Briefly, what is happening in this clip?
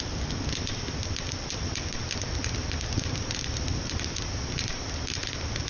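Wood fire crackling.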